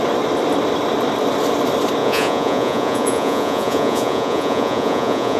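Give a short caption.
Steady mechanical hum inside a city bus's passenger cabin, with a few faint clicks and rattles.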